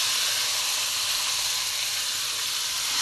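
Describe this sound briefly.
Garlic and cubed pork sizzling in hot oil in a wok.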